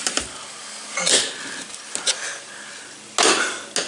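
Scattered sharp clicks and knocks, about half a dozen, from the rear glass being worked into its rubber weatherstrip in a pickup cab. The two loudest come about a second in and near the end.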